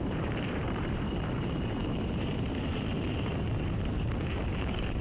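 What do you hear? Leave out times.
A Boeing 757's twin jet engines passing low overhead: a very loud, steady jet roar with wind on the microphone.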